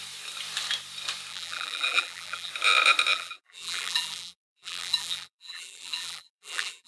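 A spatula folding and stirring sponge-cake batter in a glass bowl: wet stirring with the spatula scraping the glass. It is loudest a little before the middle, then breaks into short separate strokes.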